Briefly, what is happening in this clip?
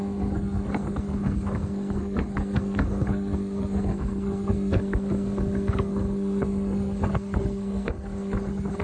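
Motorboat engine running steadily at cruising speed, about 35 mph, a constant drone, with wind buffeting the microphone.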